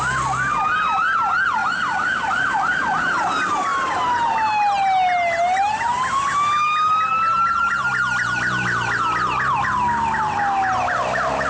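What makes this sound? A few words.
police siren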